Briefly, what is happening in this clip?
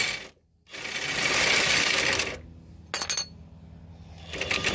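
Metal parts and tools clinking and knocking while a front control arm is worked off a Jeep axle, with several longer bursts of rasping, scraping noise between the sharp clicks.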